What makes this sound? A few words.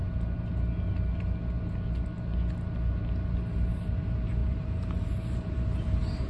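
rumble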